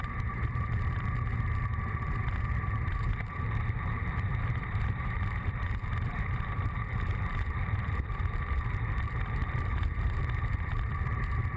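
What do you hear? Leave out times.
Wind and road rumble on the microphone of a bicycle-mounted action camera while riding: a loud, steady low rumble with a faint steady hum above it.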